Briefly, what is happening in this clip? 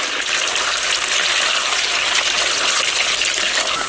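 Eggs frying in hot oil in a wok.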